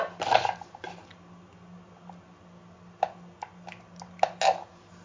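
Handling of a plastic butter dish on a wooden board, then a few light clicks and taps as a table knife touches the dish and the block of butter, over a faint steady low hum.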